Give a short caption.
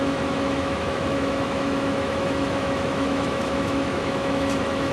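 Steady hum and fan-like hiss of equipment running in the room.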